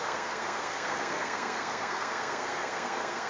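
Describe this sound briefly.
Steady rush and splash of water in a koi holding tank, even and unbroken throughout.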